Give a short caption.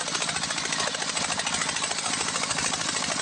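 Homemade engine-driven circular sawmill running, its large blade ripping a durian beam lengthwise into boards. The dense machine noise goes on throughout.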